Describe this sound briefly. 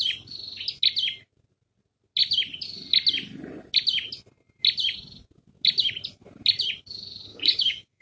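Small caged decoy bird (Vietnamese 'sâu đỏ') calling over and over.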